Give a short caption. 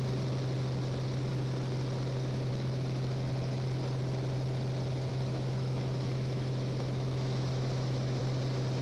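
Cessna 185 amphibian's six-cylinder piston engine and propeller running at steady climb power, heard from inside the cabin: a loud, even drone with a strong low propeller hum.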